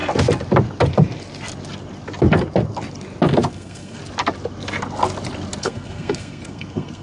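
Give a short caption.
Irregular knocks and clatter in a small boat as a gill net is hauled in by hand.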